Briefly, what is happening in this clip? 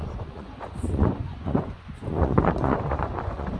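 Wind buffeting the microphone in irregular gusts, a low rumble with louder surges.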